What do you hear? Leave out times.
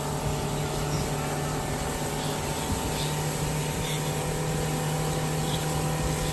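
75 hp Honda four-stroke outboard motor running steadily at speed while towing a tube, its pitch holding even, over the rush of water in the wake.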